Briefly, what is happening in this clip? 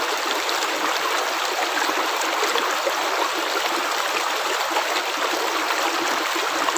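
Shallow rocky stream flowing steadily, water splashing and bubbling over stones in a small cascade, with almost no deep rumble.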